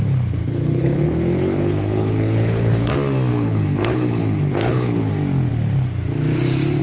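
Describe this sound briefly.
Yamaha R15 V3's single-cylinder engine breathing through an aftermarket stainless-steel twin-outlet racing muffler in the CBR250RR standard-racing style, revved by hand at a standstill. Repeated quick throttle blips rise and fall.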